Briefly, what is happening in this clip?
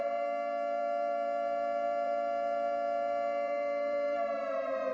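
A loud, sustained siren-like wail of the air-raid kind. It holds one steady pitch.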